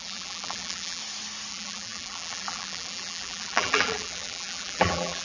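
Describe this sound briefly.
Sliced shallots and spice masala sizzling steadily in a nonstick pan.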